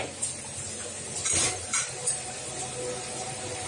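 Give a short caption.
Kitchen utensils clinking and knocking against pots and dishes: a handful of separate sharp clanks.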